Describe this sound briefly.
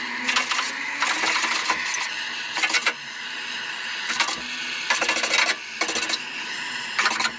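Handheld butane blowtorch hissing steadily while a metal scraper scrapes heat-softened underseal off a car's underbody, in frequent irregular scrapes and clicks.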